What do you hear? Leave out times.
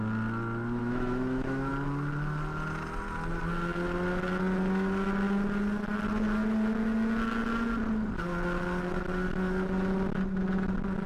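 Racing car's engine heard from inside the cabin as it laps a circuit. The engine note climbs and falls with gear changes and braking.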